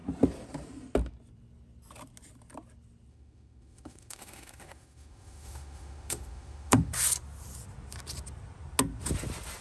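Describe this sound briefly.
Sandpaper on a hand sanding block rubbed back and forth along the edge of a bare wooden dresser top, a continuous scratchy rasp of quick strokes.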